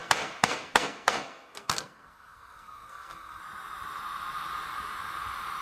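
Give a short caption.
A knife chopping a roll of potato dough into bite-sized pieces against a wooden worktop.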